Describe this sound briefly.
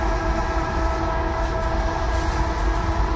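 Locomotive air horn, a Nathan P5 five-chime, blowing one long held chord over a low rumble.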